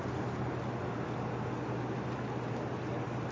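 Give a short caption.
Steady rushing of a river running high and fast with muddy floodwater, at several times its normal flow, with a low steady hum underneath.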